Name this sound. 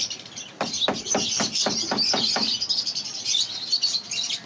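hammer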